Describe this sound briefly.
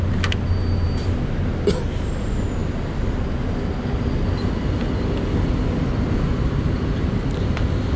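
A steady low rumble of street traffic.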